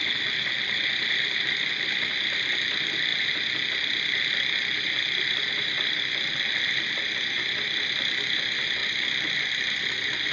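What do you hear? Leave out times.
Small twin-cylinder Stirling (hot-air) engine model running steadily as it drives a wooden automaton's crank, a continuous even whir that does not change.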